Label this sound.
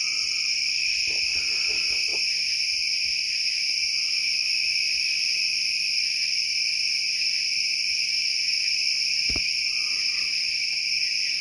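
insects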